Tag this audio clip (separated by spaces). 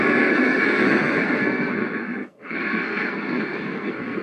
Breath Breathing Female